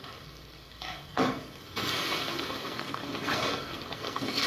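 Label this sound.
cooking pan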